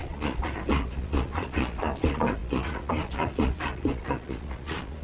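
A person chewing food close to the microphone, a steady rhythm of soft mouth sounds about three chews a second.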